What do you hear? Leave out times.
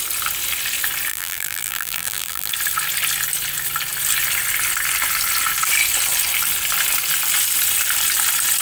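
Small tilapia frying in hot oil in a pan: a steady sizzle with many small pops and crackles. The oil is too shallow to cover the fish.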